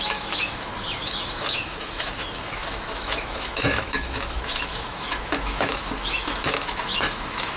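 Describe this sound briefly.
Irregular small metallic clicks, scrapes and clinks from a screwdriver and pliers working on the brass burner parts of an old Optimus 415 paraffin blowtorch, with a few sharper knocks now and then.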